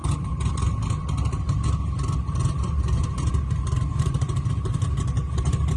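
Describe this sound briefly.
Modified sixth-generation Camaro drag car's engine idling loudly and choppily.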